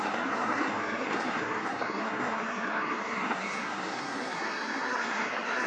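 A steady, even rushing noise that holds at one level throughout, with no distinct knocks, tones or other events.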